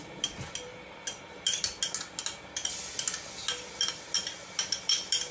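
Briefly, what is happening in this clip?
A metal spoon clinking against a jar and pot rim, over and over, as ginger-garlic paste is spooned into a pressure cooker.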